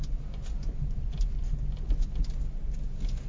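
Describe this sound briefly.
Low steady rumble of a car's engine and tyres heard from inside the cabin as it moves off slowly.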